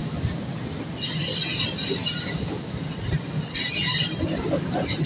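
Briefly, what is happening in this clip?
Passenger train rolling slowly over a low rumble.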